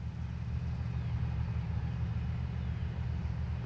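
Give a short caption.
Steady low rumble.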